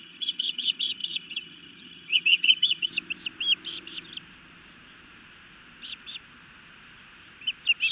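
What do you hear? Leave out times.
Osprey calling at the nest during a feeding.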